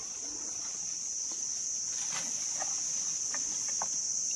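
A steady, high-pitched insect drone, with a few faint light knocks and rustles scattered through it.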